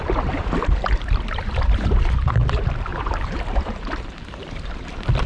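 Heavy rain drumming on a kayak's deck and on the loch surface: a dense patter of drops, with water splashing from paddle strokes and a few low thumps.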